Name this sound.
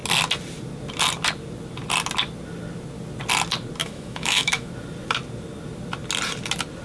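paper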